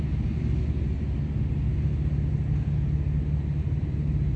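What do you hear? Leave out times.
Low, steady engine rumble with a deep constant hum from a large cargo ship being towed by a tug.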